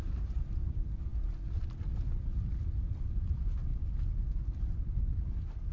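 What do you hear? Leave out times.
Wind rumbling on the microphone over the steady hum of a Boeing 929 jetfoil's gas turbines and waterjets, carried across the harbour as the vessel passes.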